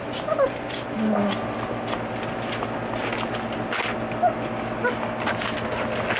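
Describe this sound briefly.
Newfoundland puppies giving short squeaky whimpers.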